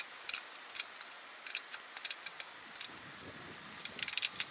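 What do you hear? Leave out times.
Near quiet.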